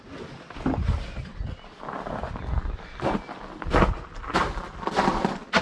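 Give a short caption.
Footsteps on gravel and the handling of a cardboard box of tiles being carried and set down.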